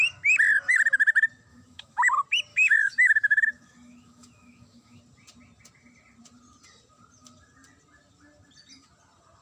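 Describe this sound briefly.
White-rumped shama (murai batu) singing in bursts of sharp, clear whistled phrases: quick rising whistles and rapid runs of notes.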